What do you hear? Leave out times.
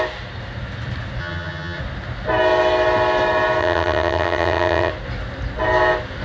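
Amtrak passenger locomotive's horn sounding the grade-crossing signal: two long blasts, a short one and a final long blast. Underneath is the steady low rumble of the train running on the rails.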